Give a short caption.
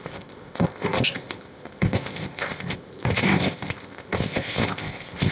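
Metal spoon scraping and clinking against a plastic container as it digs into and breaks up chunks of dry cornstarch.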